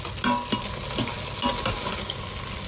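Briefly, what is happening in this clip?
Wooden spatula stirring and scraping vegetables and shrimp in a stainless steel cooker pot over a low steady sizzle of frying.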